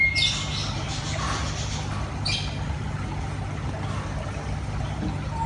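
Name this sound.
bird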